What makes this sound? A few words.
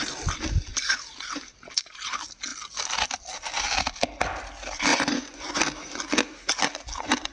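frost eating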